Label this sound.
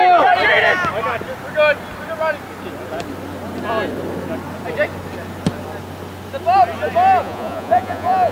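voices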